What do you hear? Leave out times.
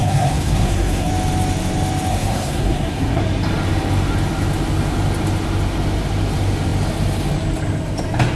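Hydraulic automatic bar-peeling lathe with two cutting tools running through its automatic cycle: a steady hum from its motor and hydraulic system.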